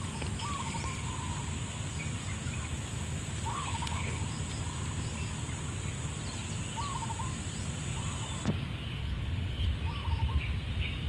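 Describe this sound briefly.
Woodland ambience.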